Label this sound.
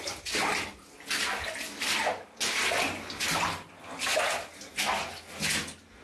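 footsteps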